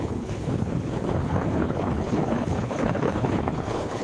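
A steady rush of wind buffeting the microphone on a moving motorcycle, with the motorcycle's engine and road noise beneath it.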